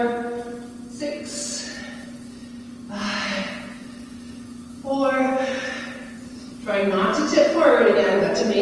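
A woman's voice in short phrases, with breathy gaps between them, over a steady low hum.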